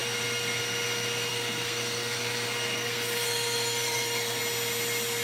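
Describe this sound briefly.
Table-mounted router motor running at a steady high pitch together with a shop vacuum on the dust-collection hose.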